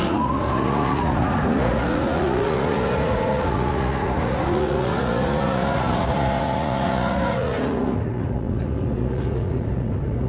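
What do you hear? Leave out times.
Drift car engines revving hard.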